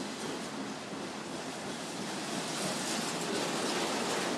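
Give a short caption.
Freight train of autorack cars rolling past close by: a steady rumble of steel wheels on rail with runs of rapid clicking as the wheels cross rail joints.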